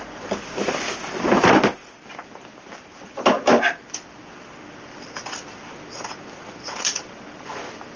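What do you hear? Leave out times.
Sewing scissors cutting a cotton pillowcase apart along its seam in a string of short, irregular snips. Before the snipping starts there are a few louder rustles of the fabric being handled.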